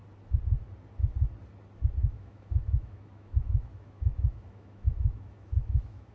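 Heartbeat as heard through a stethoscope: an even run of low, paired lub-dub thumps, about one pair every three-quarters of a second.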